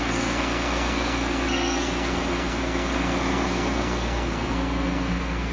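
Bobcat E10 mini excavator's diesel engine running steadily while the machine digs a trench.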